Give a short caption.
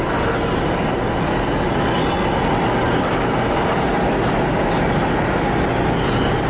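Kawasaki R143 subway train pulling out of the station and past the platform: a steady rumble of steel wheels on the rails and the cars running by.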